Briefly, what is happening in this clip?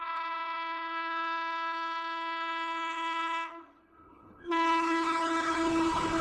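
Horn of an Indian Railways WAP-5 electric locomotive blaring as it approaches at high speed.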